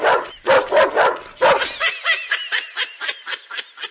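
Fake dog barking: a fast series of loud barks, then from about two seconds in a run of quicker, fainter, high-pitched yelps that tail off.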